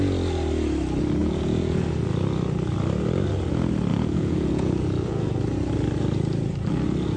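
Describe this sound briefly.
A motorcycle engine running, its pitch rising and falling as it speeds up and slows down.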